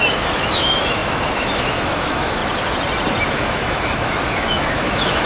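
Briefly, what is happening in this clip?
Forest ambience.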